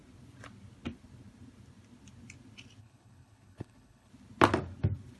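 Handling noise at a repair bench: a few faint clicks, then a brief, loud clatter of small hard objects about two-thirds of the way through, over a low room hum.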